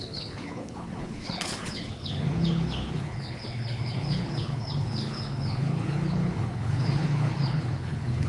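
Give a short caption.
Small birds chirping in short high notes, over and over.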